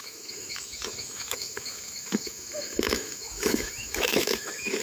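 Insects droning steadily in a high pitch, with a few short knocks or crunches about three and four seconds in.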